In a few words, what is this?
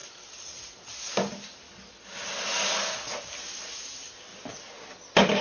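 hay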